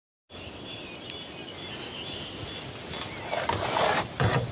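Outdoor ambience with small birds chirping starts about half a second in, after dead silence. From about three and a half seconds in come rustling and several knocks as a man moves about in the cab of an old truck, the loudest knock near the end.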